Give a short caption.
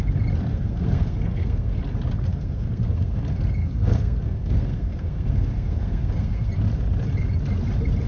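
Car driving along a dirt road: a steady low rumble of engine and tyres.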